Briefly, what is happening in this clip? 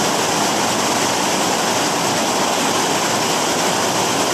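Water of a man-made cascade waterfall pouring and splashing down over large stacked stone blocks.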